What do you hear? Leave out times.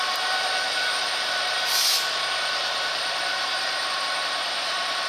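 DB Class 66 diesel-electric locomotive's EMD two-stroke V12 engine running steadily as the locomotive passes, several held tones over the drone.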